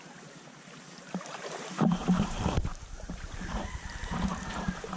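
Shallow seawater sloshing and lapping around a camera held at the water's surface. A few sharp knocks and bumps come about two seconds in, after a faint hiss at the start.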